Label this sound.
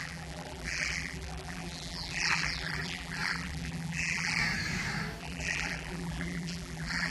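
crow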